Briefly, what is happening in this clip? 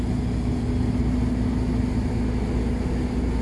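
Claas combine harvester cutting wheat with its V540 grain header.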